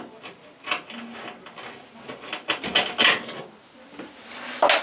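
Irregular clicking and knocking from a cordless drill and a metal light fixture being handled while the fixture is unscrewed from the wall, with a louder clatter about three seconds in and again near the end.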